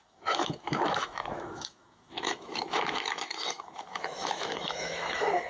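Crinkling and crackling of a plastic toy blind-bag packet being pulled open and handled, in two stretches of irregular crackle with a short pause between.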